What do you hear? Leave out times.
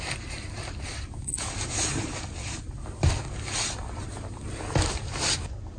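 Soft rustling of fabric as a towel and a pillow are handled and pressed on a mattress.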